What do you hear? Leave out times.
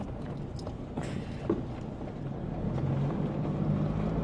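Cabin noise of a four-wheel-drive on an unsealed dirt road: a steady rumble with scattered knocks and rattles.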